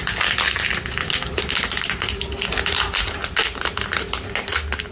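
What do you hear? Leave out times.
Small clear plastic packet crinkling in quick, irregular crackles as it is handled and opened by hand.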